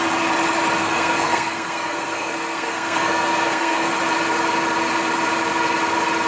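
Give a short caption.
Craftsman horizontal metal-cutting bandsaw running free with no workpiece: its single-phase capacitor-start motor and the moving blade give a loud, steady hum with a high whine over it.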